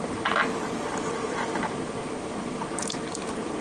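Mostly quiet, with a few faint small clicks and ticks as chain-nose pliers squeeze a small metal jump ring closed: one short click about half a second in and a few soft ticks near the end.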